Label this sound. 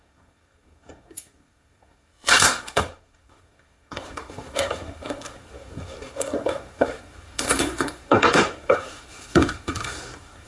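nail gun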